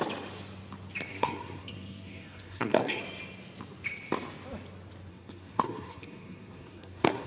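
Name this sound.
tennis ball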